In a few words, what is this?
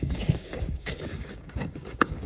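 cardboard box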